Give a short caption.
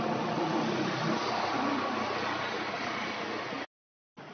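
Steady outdoor background noise with indistinct voices and a traffic-like rumble. No monkey call stands out.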